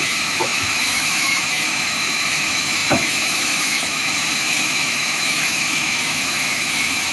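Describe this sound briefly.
Large sawmill band saw running and ripping through a hand-fed wood block: a steady high hissing rasp of the blade in the wood, with a few faint knocks.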